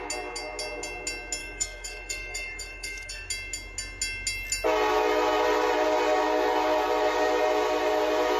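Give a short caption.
CSX diesel freight locomotives approaching out of sight.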